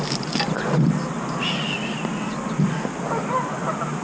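A few light knocks, with a short, faint bird call about halfway through.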